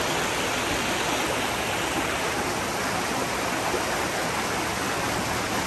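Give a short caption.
Fast shallow stream rushing over rocks, a steady loud wash of water.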